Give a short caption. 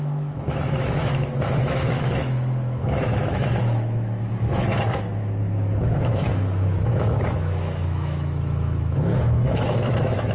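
Audi RS7's twin-turbo V8 with a straight-pipe Milltek exhaust, heard from inside the cabin, pulling through repeated bursts of acceleration. The revs rise and drop back several times.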